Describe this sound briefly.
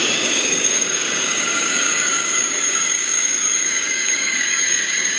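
Thalys high-speed train rolling slowly along an underground station platform, its wheels squealing in several high, steady tones over the rolling rumble.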